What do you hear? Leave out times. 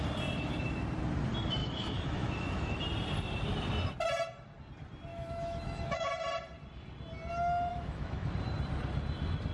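Dense stop-and-go traffic: the engines of many motorbikes and other vehicles running together, with horns honking again and again over the top.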